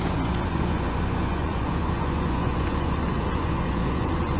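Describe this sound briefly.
Caterpillar C7 7.2-litre inline-six turbo diesel of a Chevrolet C8500 bucket truck idling steadily, with a deep low rumble.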